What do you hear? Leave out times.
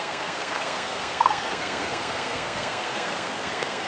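Shallow spring creek running, a steady rushing of water.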